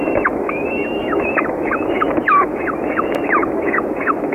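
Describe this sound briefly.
Falcon chick begging to be fed.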